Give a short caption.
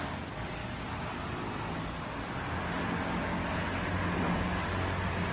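Steady vehicle-like noise: a low hum under a broad hiss.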